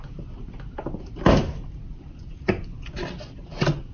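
Flathead screwdriver prying the plastic pins out of a Jeep Wrangler grille: four sharp clicks and knocks, the loudest about one and a half seconds in.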